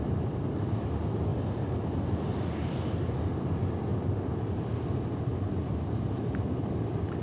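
Space Shuttle Main Engine, a liquid-hydrogen/liquid-oxygen rocket engine, firing at full run on a test stand: a loud, steady roar that holds unchanged throughout.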